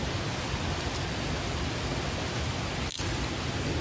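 A stick being worked by hand for firewood, with one short, sharp crack from the wood about three seconds in. Steady wind noise runs underneath.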